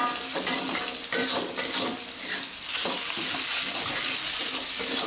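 Sliced tomatoes hitting hot oil and fried chili-shallot spice paste in a metal wok, sizzling, with a metal spatula scraping the pan as they are stirred in. The sizzle grows louder about three seconds in.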